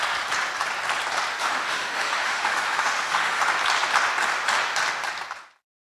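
Audience applauding: many hands clapping at once, steady throughout, until it cuts off abruptly about five and a half seconds in.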